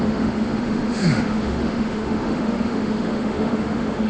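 Café room tone with a steady low hum. Near the end comes a short ringing clink, like a coffee cup set against its saucer.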